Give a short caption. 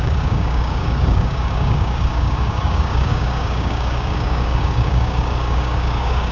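John Deere 1032 two-stage snowblower, modified with a 16 hp engine, running steadily under load while throwing snow. The engine's low, even note grows a little louder as the machine comes closer.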